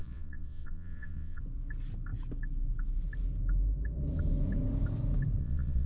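Hyundai i30 Wagon's turn-signal indicator ticking inside the cabin, about three clicks a second, over the low rumble of the car driving. The rumble grows louder about four seconds in as the car picks up speed.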